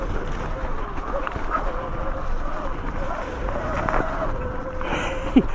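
Sur-Ron Light Bee X electric dirt bike's motor whining, its pitch wavering up and down with speed, over the rumble of knobbly tyres rolling through leaf litter on a rough trail, with a couple of knocks from bumps.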